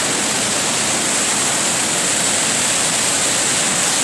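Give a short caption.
High floodwater pouring through the open sluices of a dam and churning white below it: a loud, steady rush of water.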